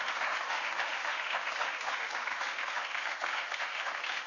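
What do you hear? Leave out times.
A small audience clapping steadily, a dense patter of many hands.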